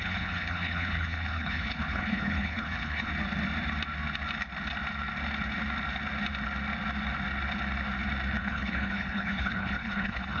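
Ford Focus-based four-cylinder midget race car engine running at speed, heard from inside the open cockpit: loud and steady, with a brief dip about four and a half seconds in.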